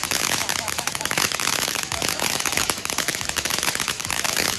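Freedom Fireworks Spirit of Freedom fountain, a rewrap of the Centennial Fountain, in its crackle finish: a dense, continuous crackling of many small sharp pops.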